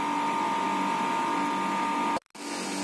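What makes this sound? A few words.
machine hum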